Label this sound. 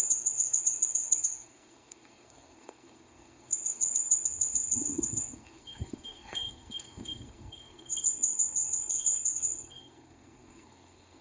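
bird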